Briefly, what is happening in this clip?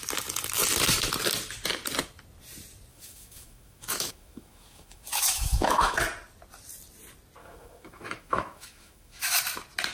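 Hands handling foam squishy toys and a clay block.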